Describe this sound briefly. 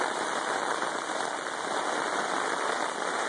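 Heavy rain pouring steadily onto floodwater and pavement, an even, unbroken hiss.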